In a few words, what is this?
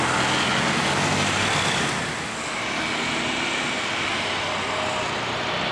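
jet engine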